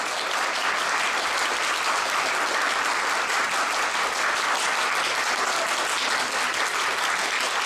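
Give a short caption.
Audience applauding, steady and dense clapping that holds at an even level throughout.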